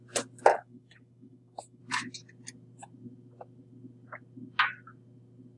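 Scattered light clicks and knocks of someone moving about and handling a lab ramp setup, the loudest a little under a second in, over a steady low room hum.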